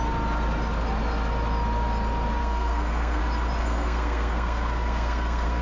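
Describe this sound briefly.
U650 tractor's four-cylinder diesel engine running steadily with a deep rumble, a thin whine drifting slightly in pitch over it.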